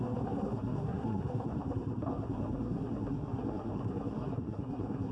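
Motorboat engine running steadily as the boat moves along the river.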